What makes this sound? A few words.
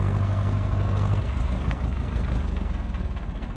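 tractor engine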